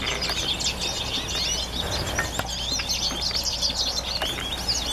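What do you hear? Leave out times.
A flock of common redpolls and American goldfinches calling together, many overlapping high twittering chirps without a break.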